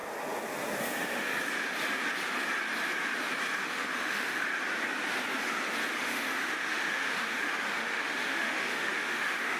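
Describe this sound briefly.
Freight train hauled by an E483 electric locomotive passing through at speed.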